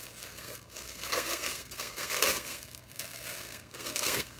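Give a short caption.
Tissue paper and packaging crinkling and rustling as a gift box is unpacked by hand.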